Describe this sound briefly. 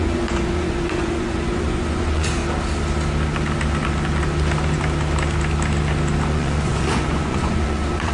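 Typing on an Azio MK-MAC-U01 wired mechanical keyboard: an irregular run of key clicks. A steady low hum runs underneath.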